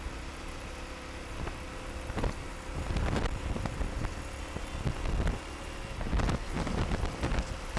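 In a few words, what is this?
wind noise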